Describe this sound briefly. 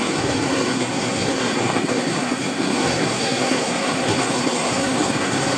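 Steady drone of paper-plate factory machinery running, an even rushing noise with one constant low humming note underneath.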